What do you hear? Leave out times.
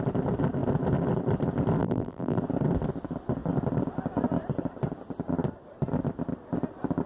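Crackling fireworks carried by a paper hot-air balloon.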